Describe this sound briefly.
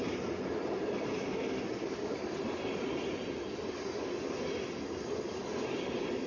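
Freight cars (tank cars and covered hoppers) rolling past close by: a steady rumble of steel wheels on rail with light clicking clatter from the wheelsets.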